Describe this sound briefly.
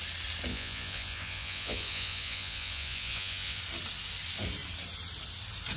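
Chicken and ribs sizzling on the hot grate of a large charcoal grill: a steady hiss with scattered crackles and pops.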